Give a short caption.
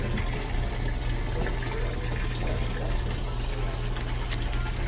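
Water running and splashing in an open fish tub as a hand net is swept through it, over a steady low hum.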